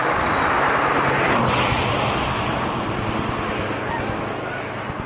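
A road vehicle passing close by: its tyre and engine noise swells and fades over about two seconds, leaving a steady low hiss of traffic and wind.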